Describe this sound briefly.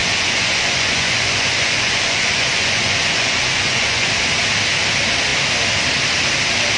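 Steady, even hiss with no distinct events.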